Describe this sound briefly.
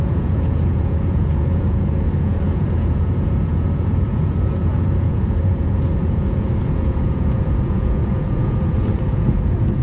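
Airbus A220-300 cabin noise from a window seat over the wing during landing.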